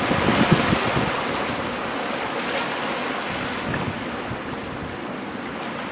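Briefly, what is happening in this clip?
Ocean waves breaking and washing over rocks.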